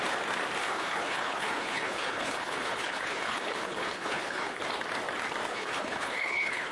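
Wedding guests applauding, a steady dense clapping, with one short high-pitched call near the end.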